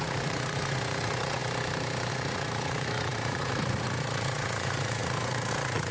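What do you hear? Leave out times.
An all-terrain vehicle's engine running steadily while the quad is driven along a rough dirt track, with rumble and wind noise.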